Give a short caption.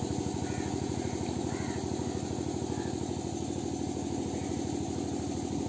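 A small engine running steadily at constant speed, a continuous drone with a rapid even pulse.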